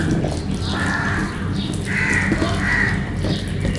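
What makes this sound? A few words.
bird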